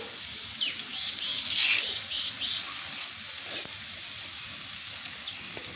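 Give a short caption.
Onion, garlic and green chillies sizzling in oil in a metal karahi.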